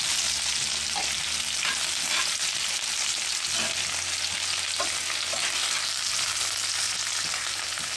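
Diced potatoes frying in oil in a cast-iron skillet, a steady sizzle, while metal tongs toss them, clicking and scraping against the pan again and again.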